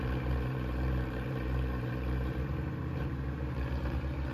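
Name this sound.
tractor engine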